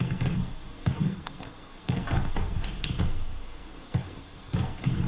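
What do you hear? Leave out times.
Computer keyboard keys and mouse buttons clicking irregularly, over a low steady background hum.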